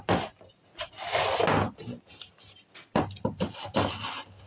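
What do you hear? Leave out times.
Small plastic miniature toy kitchen pieces handled and set down on the floor: short runs of clicks and knocks, separated by pauses.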